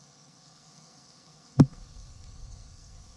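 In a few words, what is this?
snake strike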